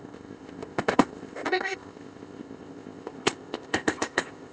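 Sharp clicks and taps of metal parts and tools being handled on a workbench during a stepper-motor swap on a rotary axis: three quick clicks about a second in and a faster run of four or five near the end, with a brief squeak between them.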